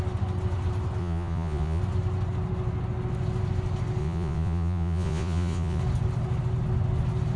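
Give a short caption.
A bus under way, heard from inside the cabin: engine and road noise make a steady low drone, with a thin constant hum running above it.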